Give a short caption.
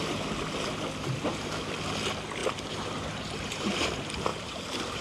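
Sea waves washing against a concrete seawall and tetrapod blocks, with wind buffeting the microphone and a few small clicks of handling.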